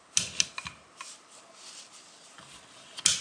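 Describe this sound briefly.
Handling noise of a Stgw. 57 trigger housing and its pistol grip being turned over and fitted together by hand: scattered small clicks and knocks of metal and plastic parts.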